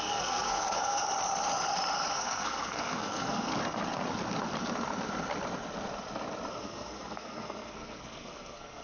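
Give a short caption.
Merlin Monarch 16mm-scale live-steam locomotive running with a short train of wagons on a garden railway.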